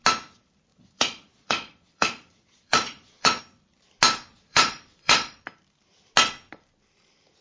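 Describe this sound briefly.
Hand hammer striking a red-hot 5/8-inch round steel bar on an anvil, each blow ringing.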